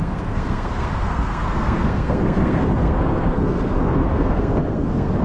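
Storm wind buffeting the microphone: a steady rushing noise that is strongest in the low end.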